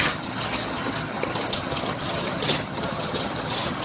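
Foil-lined plastic wrapper of a packaged chocolate cake crinkling and crackling as it is torn open by hand, in a run of irregular crackles.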